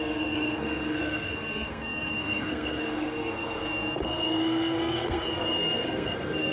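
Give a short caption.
Dyson DC01 upright vacuum cleaner running steadily with a high motor whine while pushed over plush carpet. Late on there are two sharp knocks, with the whine briefly rising in pitch between them.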